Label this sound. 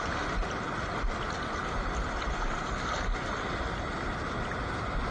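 water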